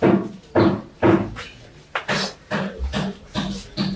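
Banknotes counted by hand: a series of short papery flicks, three spaced ones at first, then a quicker, softer run of about three a second from about halfway.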